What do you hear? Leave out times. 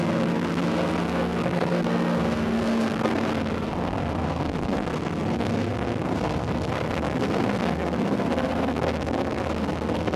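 Work boat's engines running steadily under way, their hum stepping up and down a little, over rushing water and wind on the microphone.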